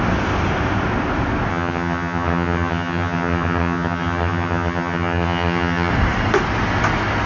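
Steady distant city and traffic rumble with a faint low hum. Two short clicks half a second apart come about two-thirds of the way through.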